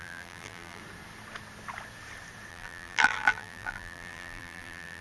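A frog trilling on one steady high note in the background. Just past the middle come two sharp clacks, a quarter second apart, and these are the loudest sounds.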